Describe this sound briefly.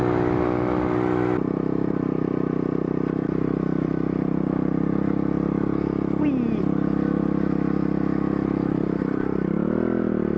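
Pit bike engine running as the bike rides along.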